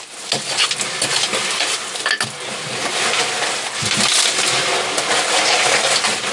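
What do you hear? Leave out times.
Clay and loose stones being scraped up and loaded into a metal bucket: irregular clinks and knocks of rock against metal over scraping.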